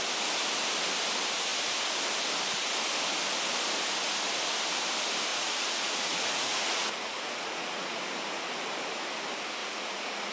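A steady, even rushing noise that drops abruptly to a quieter, duller hiss about six and a half seconds in.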